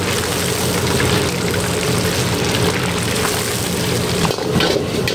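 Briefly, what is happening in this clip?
Food frying and sizzling in a wok, with a metal spatula or ladle scraping and clanking against the pan, over a steady low hum.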